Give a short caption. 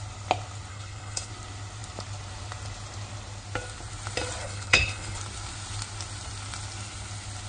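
Chopped onions frying in hot oil in a non-stick pan, a steady sizzle with a spatula stirring and knocking against the pan in irregular clicks.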